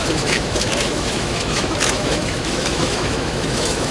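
Steady background noise of a large crowd on the move outdoors: a continuous shuffling hubbub with no clear words, broken by a few short sharp clicks.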